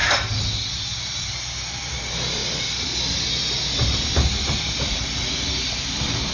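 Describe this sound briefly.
Spray foam gun hissing as open-cell foam insulation is sprayed.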